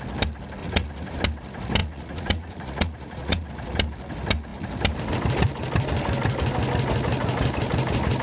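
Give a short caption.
Old single-cylinder stationary engines running. The first fires slowly.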